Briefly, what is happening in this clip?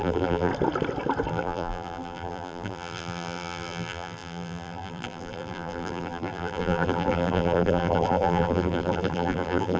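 Scuba diver breathing through a regulator underwater.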